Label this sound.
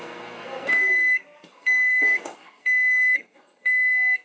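microwave oven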